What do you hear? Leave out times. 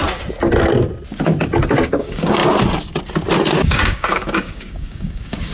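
Motocross bike chain being cleaned.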